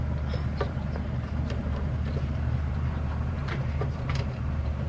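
Budgerigar making faint, scattered clicks and short chirps a few times, over a steady low hum.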